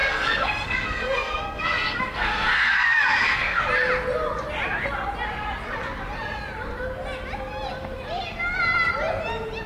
Près de la cour de récréation de l'école primaire Waldeck Rousseau beaucoup de cris d'enfants comme toujours dans ces lieux.